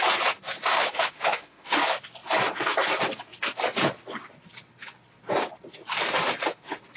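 Paper rustling and shuffling in irregular bursts as loose cut-out paper pieces and cardstock scraps are sorted through by hand, in a search for pre-cut sentiments.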